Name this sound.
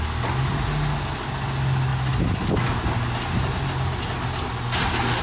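garbage truck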